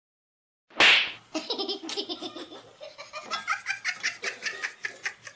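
A sudden loud burst of noise about half a second in, then a person laughing in quick repeated bursts.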